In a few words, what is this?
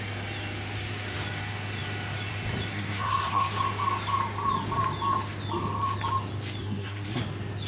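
chicken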